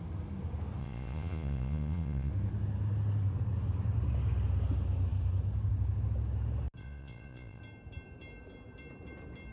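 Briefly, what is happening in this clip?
Trinity Railway Express commuter train's multi-note horn sounding two long blasts and a short one as the train pulls away from the grade crossing, while the crossing bells ring steadily.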